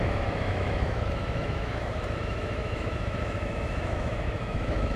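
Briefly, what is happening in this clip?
Honda CRF250L single-cylinder dual-sport motorcycle running at riding speed, heard from a helmet-mounted camera with heavy wind rumble on the microphone.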